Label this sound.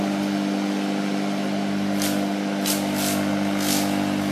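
chopper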